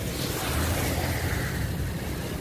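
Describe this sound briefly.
Heavy rain and car tyres on a flooded road, a steady wash of noise over a low rumble of the moving car and wind.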